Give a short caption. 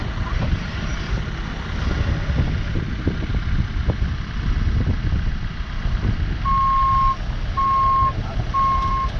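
Case rough-terrain forklift's engine running under load.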